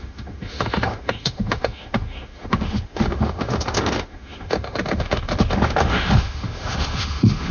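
Irregular light clicks and ticks of plastic clips and the metal seat frame as an Audi A8 D4 rear seat cushion is worked loose by hand, with a louder knock near the end.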